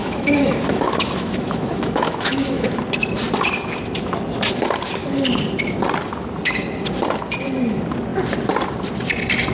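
Tennis rally on a hard court: racquets strike the ball back and forth about every second and a quarter, with ball bounces between the shots and short, high shoe squeaks on the court surface.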